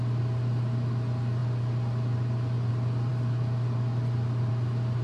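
Steady low hum with air hiss from a commercial kitchen's exhaust hood fan running.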